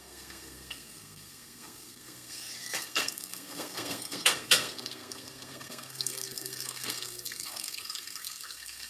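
Kitchen tap running into the open spout of a carton held in the sink, the stream splashing off the carton and the sink basin. A few sharp knocks and splashes stand out about two and a half to four and a half seconds in.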